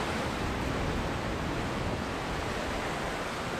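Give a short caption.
Ocean swells surging and breaking white against a lava rock shoreline, with wind on the microphone.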